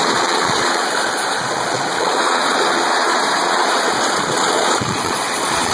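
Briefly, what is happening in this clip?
Small waves washing up over sand and around rocks at the shoreline: a continuous rushing of surf that swells and eases.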